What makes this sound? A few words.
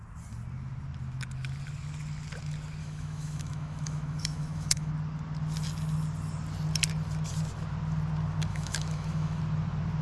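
vehicle engine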